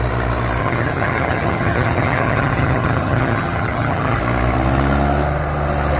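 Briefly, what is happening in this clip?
Tractor diesel engine running hard under load, its pitch dipping and recovering a few times.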